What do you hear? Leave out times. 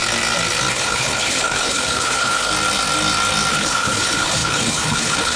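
Makita 12-volt cordless impact driver hammering without a break as it drives a long screw deep into a thick wooden beam: a dense rapid rattle with a steady high whine over it.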